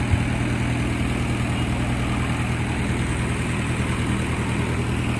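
An engine idling: a steady low hum that does not change.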